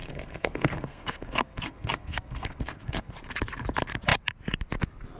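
Handling noise: fingers rubbing, tapping and gripping the camera right at its microphone, a quick irregular run of clicks and scrapes.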